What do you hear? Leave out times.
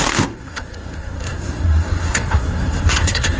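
Hand tools working on a car's underside: a wrench clicking and knocking, with metal parts clinking and briefly ringing.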